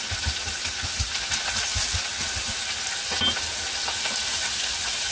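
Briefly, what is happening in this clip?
Diced carrots hitting a hot stainless steel saucepan and frying with a steady sizzle.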